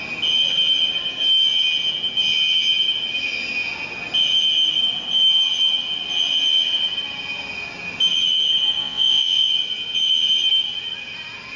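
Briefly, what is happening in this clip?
Building fire alarm system sounding.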